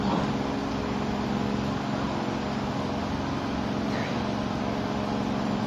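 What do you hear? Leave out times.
Steady low machine hum, like a fan or air conditioner.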